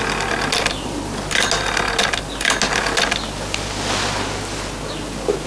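A rotary-dial telephone being dialled, digit after digit. Each digit is a scrape of the finger dial being wound round, then a quick run of clicks as it springs back, at a group every half second to a second for about four seconds.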